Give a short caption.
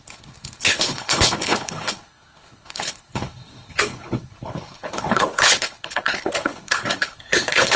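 Thin plastic mould being cracked and torn by hand off a cured epoxy resin block: irregular crinkling and crackling of the plastic, broken by several sharp snaps. The plastic is stuck fast to the resin.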